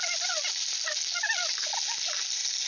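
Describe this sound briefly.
Fresh trout frying in a pan, a steady hissing sizzle.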